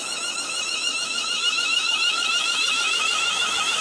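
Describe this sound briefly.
Siemens Class 380 Desiro electric multiple unit pulling away from the platform, its traction equipment giving a high, wavering whine that grows louder as the rear car passes close by.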